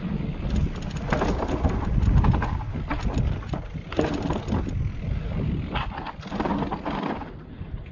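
Mountain bike rolling along a dirt singletrack: tyre rumble and wind buffeting on the bike-mounted camera, with irregular rushes of noise. It gets quieter near the end as the bike slows almost to walking pace.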